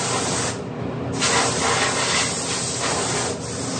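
Compressed-air blow gun hissing in blasts, blowing dust off the primed cab while it is tack-ragged before sealer: a short blast, a brief pause about a second in, then a longer blast of about two seconds that eases off near the end.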